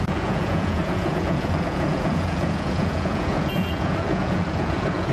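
A vehicle engine running steadily: a loud, constant low rumble with no break. A short faint beep sounds about three and a half seconds in.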